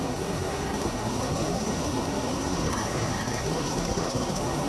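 Steady outdoor ambience on a golf course, a dense even rush like wind on the microphone. A faint, fast, high-pitched ticking trill runs from about a second in until near the end.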